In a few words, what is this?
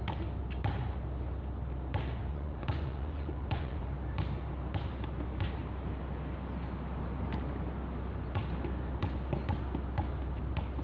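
basketball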